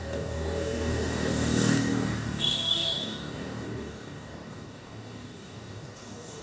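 A motor vehicle passing on the street, its engine growing louder to a peak about one and a half seconds in and then fading away. A short high-pitched tone with a burst of hiss sounds about two and a half seconds in.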